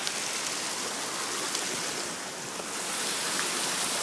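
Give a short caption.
Small rocky creek running over stones.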